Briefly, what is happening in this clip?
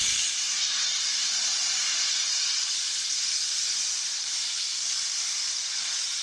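Loud, continuous hiss of steam from the three-cylinder Peppercorn A1 Pacific steam locomotive 60163 Tornado, vented from the front of the engine at the cylinders.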